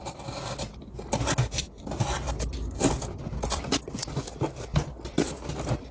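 Yellow snap-off utility knife slicing through corrugated cardboard in irregular scraping strokes, mixed with short clicks and rustles of the cardboard box being handled.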